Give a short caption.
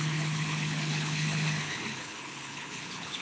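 Four-wheel-drive engine of a Toyota LandCruiser 80-series wagon revving up and easing off several times as it crawls under load through deep muddy ruts.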